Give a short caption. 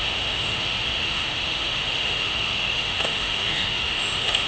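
Steady, unbroken high drone of chirping crickets.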